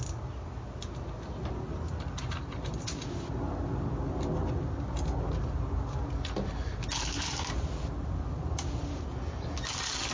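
Small steel bolts, washers and nuts clinking as they are fitted to a two-piece brake rotor. Then a cordless electric ratchet runs in two short bursts in the last third, spinning the nuts down.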